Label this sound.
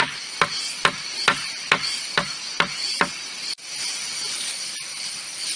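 wood chopping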